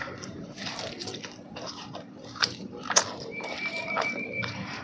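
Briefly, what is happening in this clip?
Close-miked chewing and biting of fried fish and rice eaten by hand, with crunches and wet mouth clicks coming irregularly all the way through. A steady low hum runs underneath.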